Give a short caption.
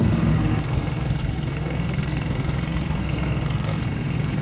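Boat engine running steadily at slow idle, a low even hum.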